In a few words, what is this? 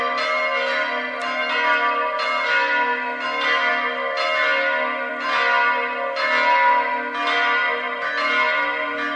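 church bells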